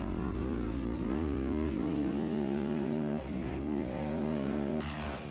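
Yamaha YZ dirt bike engine revving up and easing off repeatedly as it is ridden around a motocross track. About five seconds in, the sound cuts to another dirt bike, which revs up once.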